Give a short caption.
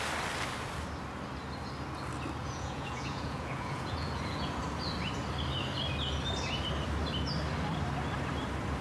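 Songbirds chirping and singing in scattered short phrases over a steady low background hum.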